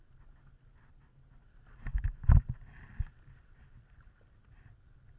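Water lapping around a kayak with wind on the microphone, and a cluster of loud knocks and thumps about two seconds in, then one more shortly after.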